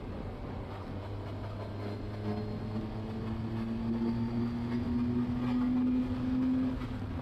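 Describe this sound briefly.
Triumph Tiger 1200 Explorer's inline-three engine running at a steady road speed under a rush of wind noise.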